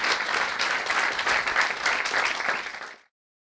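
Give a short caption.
Audience applauding, dense and steady, at the close of a talk.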